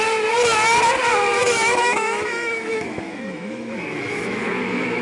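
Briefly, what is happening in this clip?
Kartcross buggies' motorcycle-type engines running hard on the track, revving up and down so the pitch keeps rising and falling.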